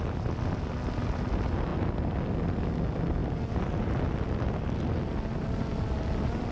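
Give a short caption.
Multirotor drone's motors and propellers running, with heavy wind noise on the onboard microphone.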